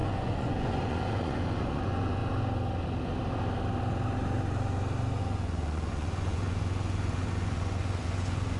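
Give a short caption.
Snowmobile engine running steadily under way, a continuous low hum with only small changes in throttle.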